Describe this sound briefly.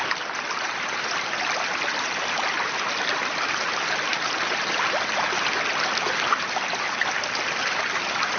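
Water from a sheet waterfall pouring steadily into a koi pond, a constant splashing rush with small spatters throughout.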